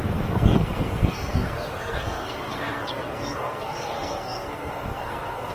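Small birds chirping, a quick string of short high calls, over a low uneven rumble that fades after about the first second.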